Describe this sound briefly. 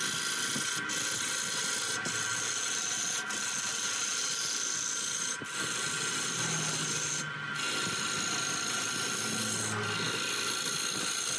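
Turning tool cutting into a large wooden blank spinning on a wood lathe: a continuous scraping hiss as shavings peel off, swelling and easing with a few brief breaks as the cut changes, over a steady whine.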